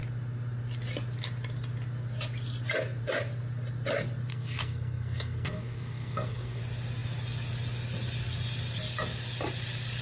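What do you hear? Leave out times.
Butter melting and sizzling in a nonstick frying pan.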